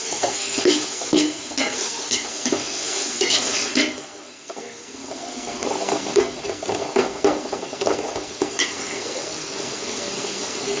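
Perforated steel skimmer ladle scraping and clacking against an aluminium pot as onions, tomatoes, herbs and ginger-garlic paste are stirred and sautéed in hot oil, under a steady sizzle. The sizzle drops back briefly about four seconds in, then picks up again.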